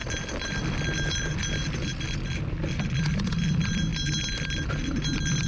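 Steady low rumble and rapid rattling clicks of fast travel over a dirt forest trail.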